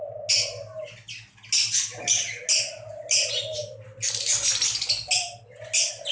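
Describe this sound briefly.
Caged Fischer's lovebirds chattering: a run of shrill, high chirps and squeaks that come in short bursts, one after another, with brief pauses between runs.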